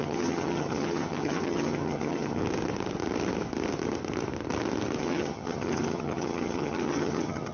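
Fireworks display going off in a continuous rapid barrage of bursts, pops and crackles.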